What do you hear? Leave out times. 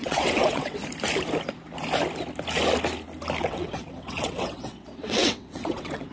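Shallow water splashing and lapping in an irregular, uneven way.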